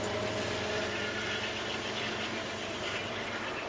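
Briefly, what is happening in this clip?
MBTA commuter coaches, single-level and bi-level, rolling past at close range: a steady rumble and clatter of wheels on rail, with thin wheel squeal tones held over it.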